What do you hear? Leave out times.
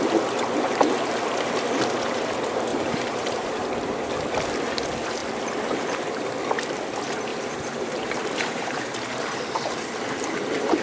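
Water lapping and trickling against the hull of a bass boat: a steady wash with small scattered ticks.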